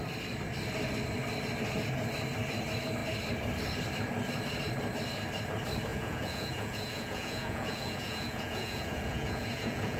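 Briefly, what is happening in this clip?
Electric traction motor of a Ganz MX/A HÉV suburban train, heard through an open floor hatch.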